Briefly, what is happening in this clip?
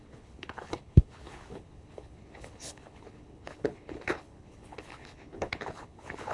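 Kittens scrambling and wrestling on a denim-covered lap: scattered soft scratches and rustles of claws and paws on the fabric.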